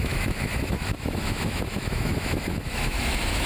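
Steady drone of a jump plane's engine and rushing air, heard inside the cabin, with scattered bumps and rustles from gear being handled close to the microphone.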